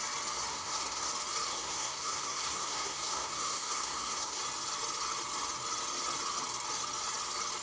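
KitchenAid stand mixer running steadily on speed 2, its dough hook turning a loose, wet bread dough in a steel bowl.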